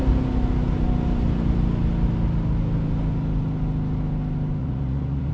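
Straight-piped 2013 Corvette Grand Sport's V8, fitted with long-tube headers, running at a steady engine speed. The exhaust note eases off slightly.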